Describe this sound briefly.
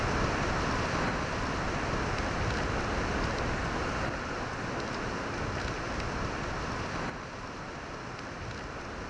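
Hurricane-force wind and heavy rain, a dense steady rushing noise.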